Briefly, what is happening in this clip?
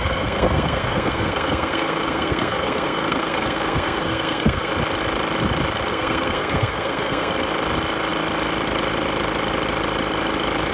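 25 cc two-stroke gas leaf blower engine, fitted with an Intelligent Spark Plug, running at idle.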